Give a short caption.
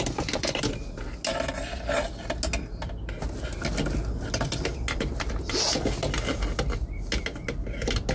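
Socket ratchet clicking in long quick runs of strokes, loosening the bottom nuts that hold the HBB ABS brake master cylinder unit to the firewall.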